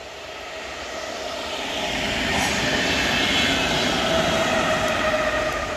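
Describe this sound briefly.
VR electric multiple-unit commuter train passing at speed.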